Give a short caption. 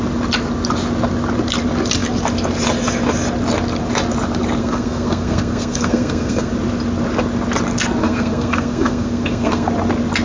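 Close-miked eating: biting and chewing food, with scattered small crunches and wet clicks, over a steady low hum.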